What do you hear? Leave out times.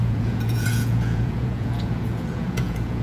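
Spoon and fork clinking against a ceramic plate a few times while eating.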